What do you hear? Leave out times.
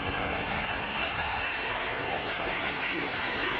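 An Antonov An-124's four Progress D-18T turbofan engines running.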